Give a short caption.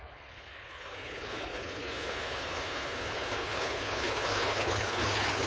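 Twin turboprop engines and propellers of an Aer Lingus ATR 72 airliner on the runway, with a steady low propeller drone under the engine noise.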